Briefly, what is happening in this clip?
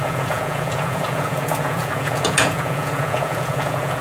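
Eggs and sausages sizzling in a frying pan, over a steady low hum.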